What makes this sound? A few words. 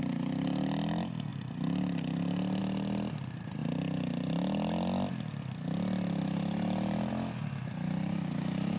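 quad engine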